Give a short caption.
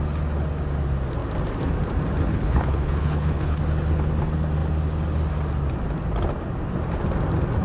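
Car driving on a winding road: engine running under steady tyre and road noise, the engine note shifting up and down several times as the speed changes through the bends.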